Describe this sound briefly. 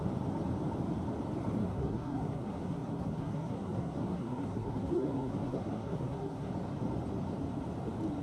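Heritage train coaches running steadily on the rails around a curve, heard from an open carriage window.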